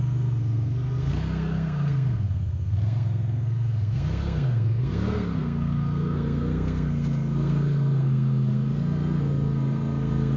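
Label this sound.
UTV engine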